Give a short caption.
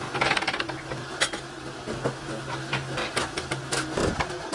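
Thin stainless sheet-metal pieces clinking and clanking as they are bent and handled on a hand-operated sheet-metal folding machine, in quick runs of light metallic clicks and knocks.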